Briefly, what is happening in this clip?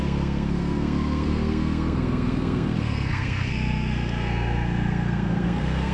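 Go-kart engine heard from on board, pulling through a run of laps. The revs repeatedly rise on the straights and drop back for the corners.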